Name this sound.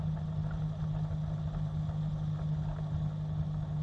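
jet ski engine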